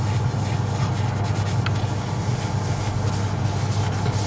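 Cloth rubbing over the turned surface of a yew vase, wiping on hard wax oil by hand: an irregular soft scuffing over a steady low hum.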